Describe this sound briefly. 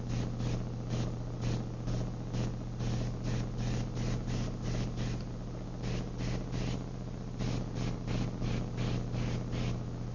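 Bottle-fed airbrush spraying yellow paint in many short hissing spurts as the trigger is pressed and released.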